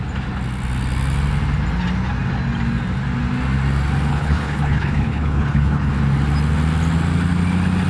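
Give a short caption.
Heavy diesel engines of a crawler bulldozer and dump trucks working, running steadily with the engine pitch rising and falling several times as they rev under load.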